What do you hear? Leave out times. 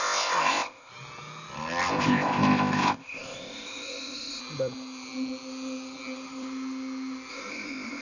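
Dremel-type rotary tool with a thin EZ Lock cut-off wheel, cutting an opening through the plastic of a motorcycle Tour-Pak. After a few quiet clicks.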